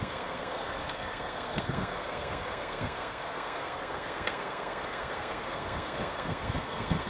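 Class 66 diesel locomotive's two-stroke V12 engine running steadily as it approaches at a distance hauling freight wagons.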